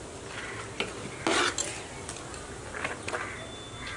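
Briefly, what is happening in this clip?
Steel ladle and spoon scooping and scraping fried rice in a steel pot, with scattered metal clicks and knocks.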